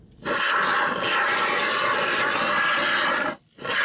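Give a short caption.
Can of Everbuild Fix & Fill expanding foam spraying through its straw nozzle: a loud, steady hiss in three long stretches.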